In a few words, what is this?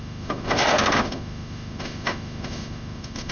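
VHS cassette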